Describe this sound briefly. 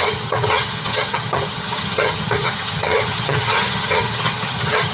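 Food frying in a stainless steel pan with a steady sizzle, while a utensil stirs it, scraping and knocking against the pan in many quick, irregular strokes.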